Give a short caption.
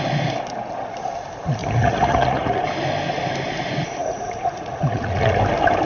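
Scuba regulator breathing underwater, heard through the camera's underwater housing.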